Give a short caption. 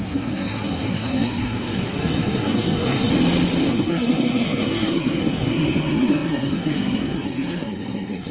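Helicopter turbine engine sound.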